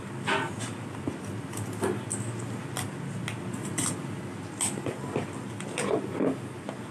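Fingernails picking and scratching at the seal sticker of a cardboard smartphone box: a scatter of faint clicks and light taps, a little louder from about four and a half seconds in.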